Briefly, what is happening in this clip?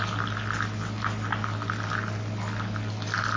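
Water poured in a thin stream into a glass pitcher of dried damask rose buds, trickling and splashing unevenly in several surges.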